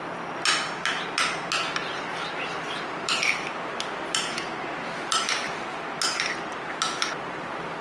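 Metal teaspoon clinking against a ceramic bowl as set jelly is scooped out: a dozen or so sharp, ringing clinks at uneven intervals.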